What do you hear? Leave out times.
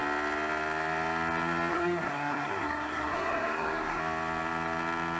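Suzuki GSX-R150's single-cylinder four-stroke engine running on a winding road.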